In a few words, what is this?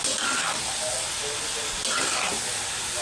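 stir-frying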